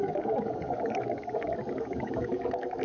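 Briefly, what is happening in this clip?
Muffled underwater sound from a submerged camera: loud bursts of bubbling and rushing water.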